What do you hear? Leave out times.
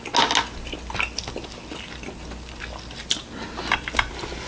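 Close-miked eating of buttery king crab and lobster meat.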